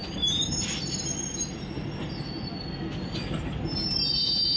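Diesel multiple unit train running on the track, heard from on board, with a steady low rumble and high-pitched wheel squeals that come and go, loudest near the end.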